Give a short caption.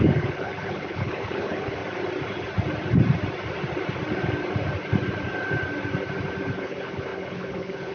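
Steady background hum, like a fan or distant motor, with a faint high whine.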